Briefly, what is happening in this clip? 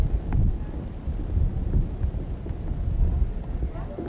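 Wind rumbling on the microphone, rising and falling in gusts.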